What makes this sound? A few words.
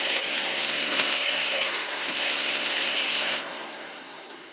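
vacuum cleaner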